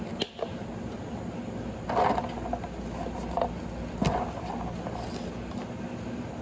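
A few sharp knocks and a short clatter over a steady low machine hum.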